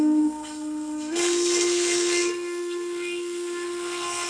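Steam whistle of 2-6-6-2 Mallet steam locomotive 1309 blowing one long blast on a steady pitch. About a second in it swells louder with a rush of steam hiss, then eases back for the rest.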